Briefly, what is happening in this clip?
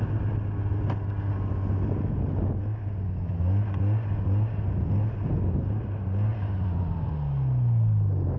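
Snowmobile engine running at speed, with track and wind noise.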